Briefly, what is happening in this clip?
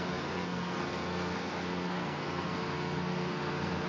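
Chipper-shredder running steadily with a constant hum while dry coconut fronds are fed in and chopped by its blades.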